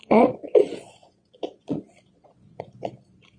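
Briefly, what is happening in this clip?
Close-miked chewing of a mouthful of macaroni salad with chicken and steamed vegetables.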